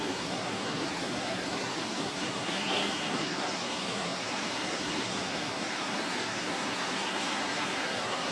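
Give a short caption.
Steady hiss of rain falling, even and unbroken.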